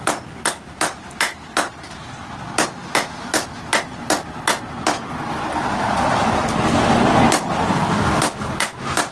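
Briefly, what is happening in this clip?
Hand hammer striking hot rebar on an anvil.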